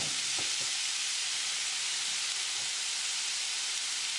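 Raw chicken breast strips sizzling in a hot pan, searing over high heat. The hiss is loud and even throughout.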